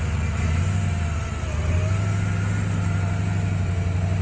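Lowered Chevrolet Silverado pickup's engine running at low speed as the truck creeps along. The drone sags a little over a second in, then picks up and holds steady.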